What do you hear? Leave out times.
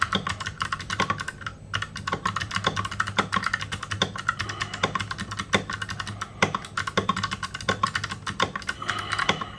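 Fast typing on a computer keyboard.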